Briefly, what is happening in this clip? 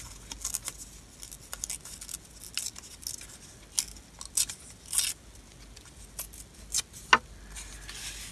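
Paper scraps being handled and laid down on a collage page: faint, irregular rustles, crinkles and light taps.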